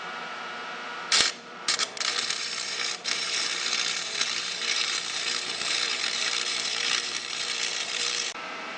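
AC stick-welding arc at about 110 amps, welding a broken bushing on a snowblower's transmission drive. The arc strikes briefly about a second in, catches again a moment later, then burns steadily for about six seconds before cutting off suddenly.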